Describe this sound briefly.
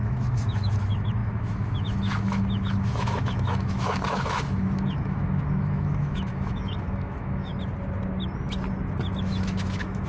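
Six-day-old chicks peeping in quick runs of short, high, falling notes, over a mother hen's low, steady clucking. A few short rustling sounds break in now and then.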